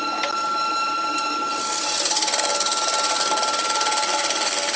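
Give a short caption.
Wood lathe running with a steady motor whine as a large log spins, a hand tool scraping and cutting the wood.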